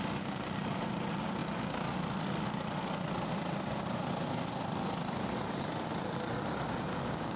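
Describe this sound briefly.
Several Clone-class racing karts with small single-cylinder four-stroke engines running at race speed as the pack passes, a steady engine drone.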